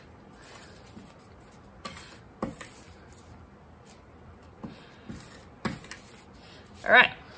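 Palette knife working stiff etching ink on an inking slab: faint, soft scrapes with a few light taps spread out over several seconds as the ink is loosened up.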